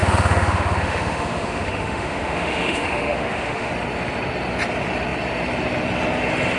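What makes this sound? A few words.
vehicle engine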